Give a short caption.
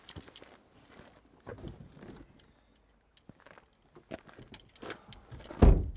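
Hiking gear being handled at an open car door: scattered clicks, knocks and rustles.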